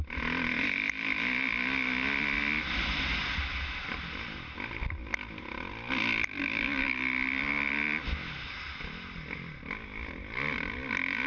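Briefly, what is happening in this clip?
Motocross bike engine revving up and down as it is ridden, its pitch rising and falling over and over, with a few sharp knocks.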